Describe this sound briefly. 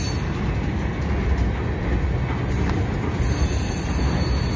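Freight cars of a Conrail train rolling past, a steady rumble of wheels on rail, with short high-pitched wheel squeals several times.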